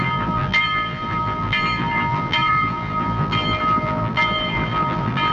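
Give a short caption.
Train running, a dense low rumble.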